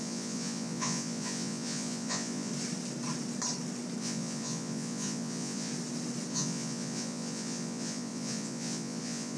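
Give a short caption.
Metal spoon scraping and clinking irregularly against a metal wok while stirring rice being fried into sinangag, over a steady sizzle and a steady low hum.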